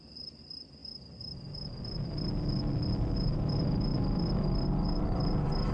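A cricket chirping steadily in short, evenly spaced high pulses, about three a second, while a low rumble fades in under it from about one and a half seconds in and grows louder.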